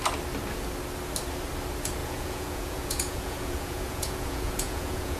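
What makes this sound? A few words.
computer mouse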